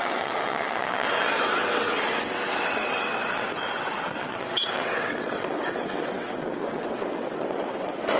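Road traffic: motorcycles and motor scooters running and passing, a continuous mix of engine noise that grows louder near the end.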